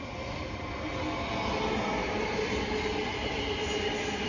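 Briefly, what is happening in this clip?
Queensland Rail electric suburban trains.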